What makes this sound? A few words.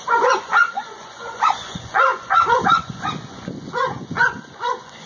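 dog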